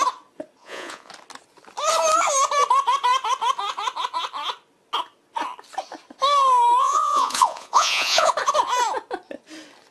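Baby laughing hard: long fits of rapid, high-pitched belly laughs, with a few short pauses between them.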